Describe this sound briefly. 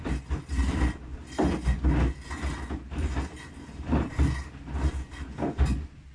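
Bosch front-loading washing machine drum turning in the wash cycle: laundry tumbling and water sloshing with irregular low thuds.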